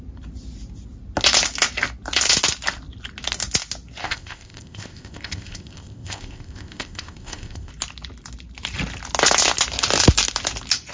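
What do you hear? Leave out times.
Thick, glossy semi-floam slime with marshmallow beads being pressed, stretched and folded by hand.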